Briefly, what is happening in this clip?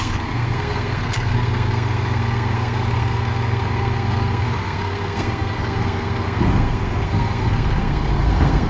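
Peterbilt two-axle roll-off truck with a Cummins diesel running steadily while backing up.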